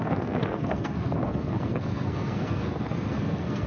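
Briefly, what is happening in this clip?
Open-sided cart driving along at a steady speed: a continuous low motor hum and road rumble, with wind rumbling on the microphone.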